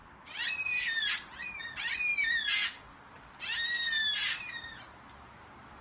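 Yellow-tailed black cockatoo calling: three long calls about a second each, one after another over about four seconds.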